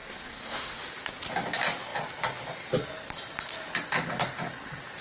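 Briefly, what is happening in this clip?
Scattered sharp clicks and knocks over a faint steady hiss: handling noise as the camera is moved about and set up.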